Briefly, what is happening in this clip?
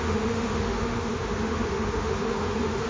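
A swarm of honeybees buzzing in a steady, even hum.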